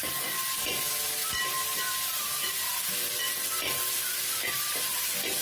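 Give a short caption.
Sliced onions sizzling as they are sautéed in hot coconut oil in a metal pot.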